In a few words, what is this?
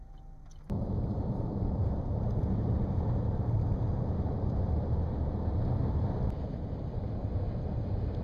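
car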